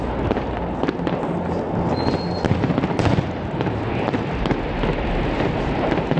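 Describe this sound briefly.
Fireworks display: aerial shells bursting in a dense, continuous run of bangs and crackling.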